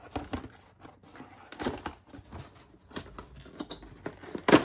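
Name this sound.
packaging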